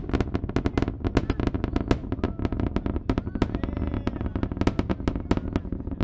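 SpaceX Super Heavy booster's Raptor rocket engines during ascent: a deep, continuous rumble shot through with rapid, irregular sharp cracks, the rocket's crackle.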